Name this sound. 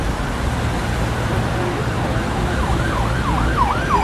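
siren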